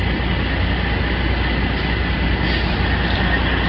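Heavy machine's engine running steadily under load while it shifts a mobile home into position, with a steady high whine over the low rumble.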